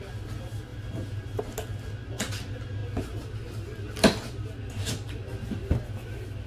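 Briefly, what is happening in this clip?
Scattered light clicks and taps from objects being handled on a desk, with a few sharper knocks, over a steady low hum.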